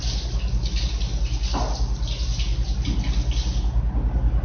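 Water running and splashing in irregular spurts, with a low hum underneath.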